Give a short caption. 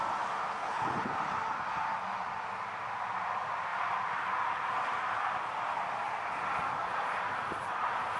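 Federal Signal Model 2 outdoor warning siren sounding its steady test wail.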